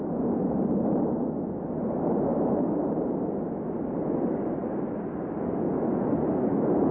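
Volcanic lava fountain erupting from a cone: a steady low rushing rumble with no separate blasts, swelling and easing slowly.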